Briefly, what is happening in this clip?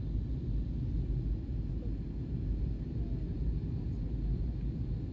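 Steady low rumble of an Airbus A320 airliner's cabin in flight: engine and airflow noise heard from inside the passenger cabin.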